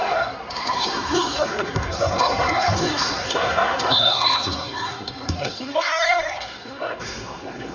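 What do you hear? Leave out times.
A basketball bouncing on a wooden gym floor, with voices of players and spectators echoing in a sports hall.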